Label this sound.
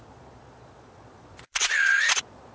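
camera shutter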